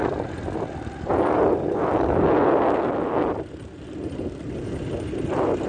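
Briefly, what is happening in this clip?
Motorcycle engine running at riding speed.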